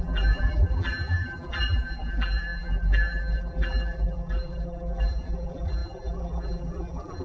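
Diesel locomotive of an arriving passenger train, an F40PH-2C, passing close by: its bell rings steadily about one and a half strikes a second and fades out about four and a half seconds in as the locomotive goes past, over the low drone of the diesel engine and the train rolling by.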